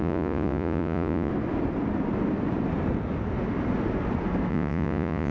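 Triumph Street Triple's three-cylinder engine running at steady highway cruising speed. The engine note holds level under a heavy rush of wind and road noise.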